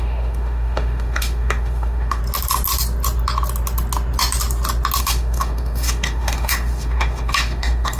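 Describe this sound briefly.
Small metal blade picking, scraping and snapping leftover support pieces off a 3D-printed plastic goggles frame.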